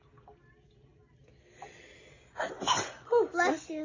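A person sneezes about three seconds in: a breathy intake, then one sharp, loud sneeze, followed by a few quick words.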